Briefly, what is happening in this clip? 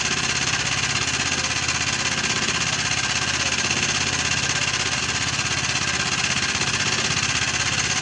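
Small engine running steadily at a constant speed, an even hum that does not change.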